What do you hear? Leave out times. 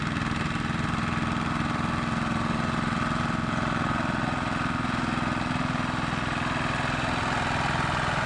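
Single-cylinder diesel engine of a two-wheel walking tractor running loudly and steadily under load as it pulls a loaded trailer through paddy mud.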